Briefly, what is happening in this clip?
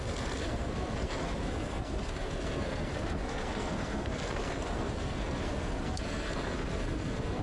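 Steady, loud wind buffeting the microphone, a dense low rumble that holds without a break, as from riding into the airflow.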